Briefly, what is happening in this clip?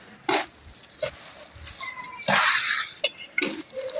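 Hands mixing a kebab mixture of beef mince, grated potato, onion and spices in a bowl: soft squishing and scraping, with a few sharper clinks against the bowl.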